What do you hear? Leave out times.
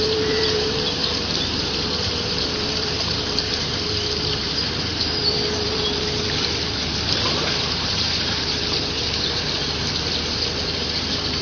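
Steady rushing and trickling of water at a shallow-sea dredging site.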